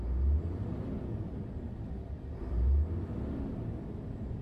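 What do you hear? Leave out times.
Scania P-series truck's diesel engine idling.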